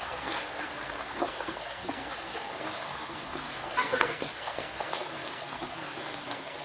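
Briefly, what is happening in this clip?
Shallow rocky stream trickling over stones, a steady hiss of running water.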